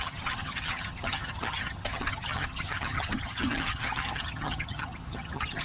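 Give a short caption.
Watery clay slip trickling and dribbling out of a tipped plastic bucket, in many small irregular splashes.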